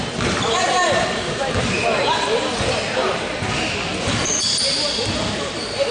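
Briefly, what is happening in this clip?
A basketball bouncing on a hardwood gym floor, with repeated impacts, amid players' and spectators' voices in a large gymnasium.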